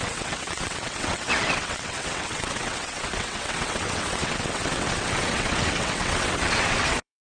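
Steady outdoor hiss with no clear event in it, cutting off abruptly near the end.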